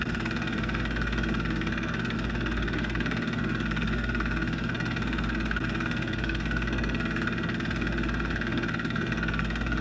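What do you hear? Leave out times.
Film projector running: a steady motor hum with a low throb that pulses slowly and evenly.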